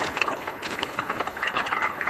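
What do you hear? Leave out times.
Hard boilie baits poured from a plastic bag into the hopper of a Ridge Monkey boilie crusher, pattering and rattling like rain against the container while the bag rustles.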